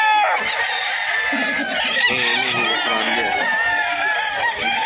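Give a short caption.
Many gamecock roosters crowing at once, one call overlapping the next without a break.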